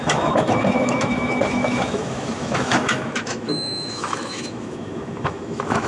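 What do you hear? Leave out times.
Canon imageRUNNER office photocopier running a duplex copy job, its paper feed and transport working in repeated bursts of whirring and rustling as sheets pass through to the output tray.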